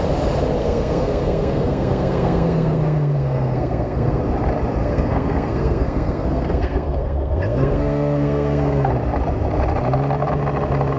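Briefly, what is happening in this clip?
Polaris XCR 800 Switchback snowmobile's two-stroke twin engine running under way over a steady rush of noise.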